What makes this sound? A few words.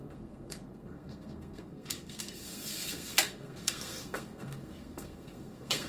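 tape measure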